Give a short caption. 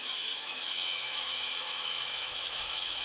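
DeWalt angle grinder with a cut-off wheel cutting through the pushrod of a new air brake chamber to shorten it: a steady high whine over a grinding hiss.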